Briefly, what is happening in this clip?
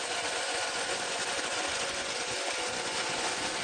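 Two cordless brushless impact drivers, a Kobalt XTR 24V and a Milwaukee M18 Fuel Gen 3, both set to high, hammering together at full speed as they drive screws. Their rapid impacts blend into one continuous, loud rattle that holds steady throughout.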